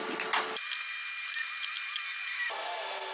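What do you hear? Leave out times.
Sharp clicks and knocks of a moulded plastic plant pot being worked out of its aluminium mould and handled.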